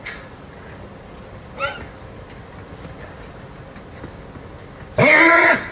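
A faint short call about one and a half seconds in, then one loud animal call lasting under a second near the end.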